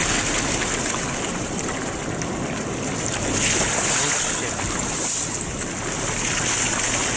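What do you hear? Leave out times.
Car engine pulling in low gear.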